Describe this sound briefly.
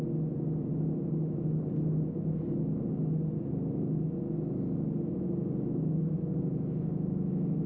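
Drum feedback: amplified drums sustaining a steady drone of several low pitches that waver and beat against each other.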